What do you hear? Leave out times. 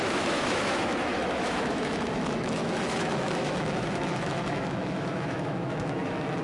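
F-22 Raptor's twin turbofan jet engines, loud and crackling as the jet passes overhead.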